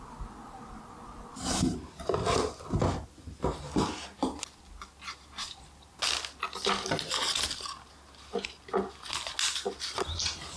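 Paper wrapping around a flower bouquet rustling and crinkling as hands unwrap and handle it, in irregular crackles with a sharper one about six seconds in. The first couple of seconds hold only a faint steady room hum.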